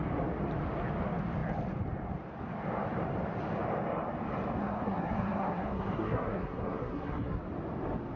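Delta Airbus A321 jet airliner climbing out after takeoff, its engines making a loud, steady rumble.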